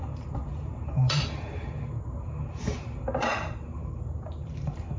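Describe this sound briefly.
Serving spoon scraping and knocking against a stainless steel bowl as cooked macaroni is spooned onto a plate, with three sharp clinks.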